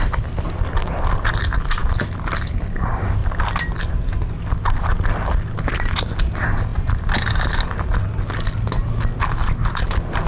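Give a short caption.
Close-miked eating of saucy black bean noodles: wet slurping, chewing and lip smacks, with a few sharp clicks from a metal fork against the foil-lined tray.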